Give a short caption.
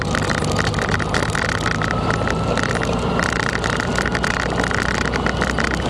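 Motorcycle running under way, with wind rushing and buffeting over the microphone.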